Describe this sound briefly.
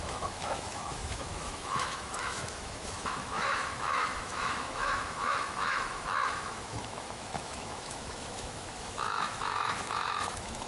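A bird calling in runs of short, evenly spaced calls.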